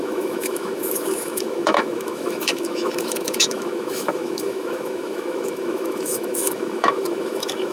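Sharp plastic clicks and taps from hands handling a plastic battery case and its wiring. There is a loud double click about one and a half seconds in, a few lighter ticks, and another loud click near the end, over a steady low hum.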